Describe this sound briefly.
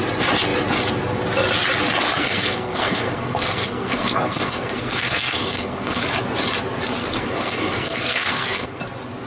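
Silicone spatula stirring and pressing a thick mashed-potato mixture in a glass bowl.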